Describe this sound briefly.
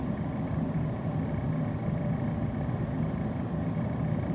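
A steady low mechanical hum with a faint hiss over it.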